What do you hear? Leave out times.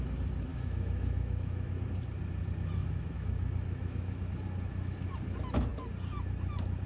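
Steady low drone of a small fishing boat's engine and hydraulic pot hauler running while octopus pots are hauled aboard.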